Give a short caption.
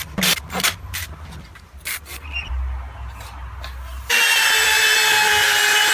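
A handheld trim router runs at high speed, cutting a groove into the particleboard sled base. Its whine dips in pitch and recovers as the bit is loaded.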